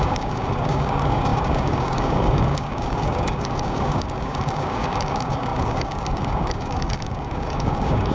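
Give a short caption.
Wind rush and road rattle picked up by an action camera mounted on a racing bicycle riding in a bunch: a steady loud rush with constant crackling from vibration.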